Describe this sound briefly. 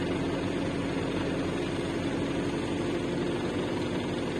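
Backhoe loader's diesel engine running steadily with a constant hum while its bucket digs into soil.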